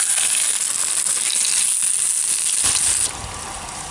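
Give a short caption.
Food frying in a hot pan: a loud, dense crackling sizzle.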